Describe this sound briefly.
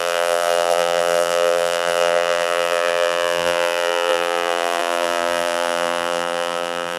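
Scale model Eurocopter EC-120 helicopter powered by a Jakadofsky Pro 6000 model turbine in flight, a steady high turbine whine under the rotor noise.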